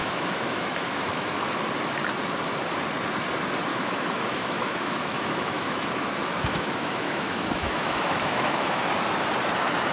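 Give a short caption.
Shallow mountain stream flowing steadily.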